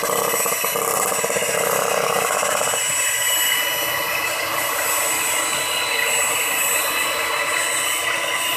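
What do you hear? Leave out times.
Electric hand mixer running steadily, its beaters whipping cream in a stainless steel bowl.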